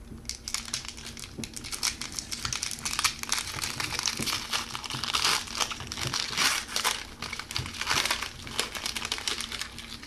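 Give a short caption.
Foil trading-card pack wrapper crinkling and tearing as it is ripped open and the cards are pulled out.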